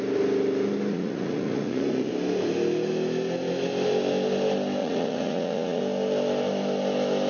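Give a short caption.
Gas-engined Chevrolet squarebody pickup running at full throttle while pulling a weight-transfer sled.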